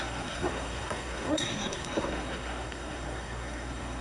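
A metal spoon clinking lightly against a cooking pot about four times in the first couple of seconds, over a steady low hum.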